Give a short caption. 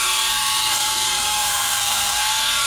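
Braun XT5 electric trimmer with a 5 mm guide comb buzzing steadily as it clips the hair on the head, its pitch sagging briefly now and then.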